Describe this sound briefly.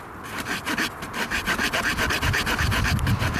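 Small saw blade of a Victorinox Swiss Army pocket knife cutting a wet branch in quick back-and-forth strokes.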